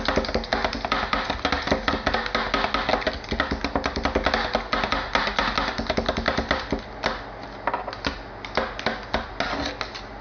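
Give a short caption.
Metal spatula blades chopping and mashing ice cream mixture on the frozen steel pan of an ice cream roll machine.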